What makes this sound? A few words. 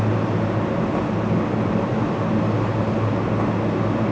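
soft-serve machine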